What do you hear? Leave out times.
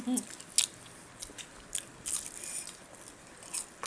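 People chewing and biting into crisp fried food such as jalebi and vada close to the microphone: scattered sharp crunches and wet mouth clicks.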